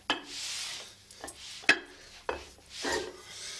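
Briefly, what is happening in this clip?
Adjustable cast-iron kettlebell being twisted apart by hand.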